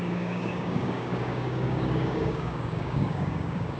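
Motor and propeller of a radio-controlled North Star seaplane, a low steady hum that shifts in pitch a few times as it taxis across the water.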